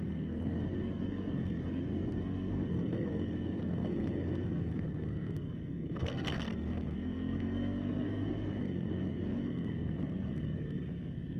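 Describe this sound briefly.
A motor vehicle's engine running while riding along a road, with continuous road noise. The engine pitch rises and falls several times as it speeds up and eases off.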